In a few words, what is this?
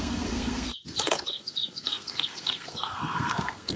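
bulldozer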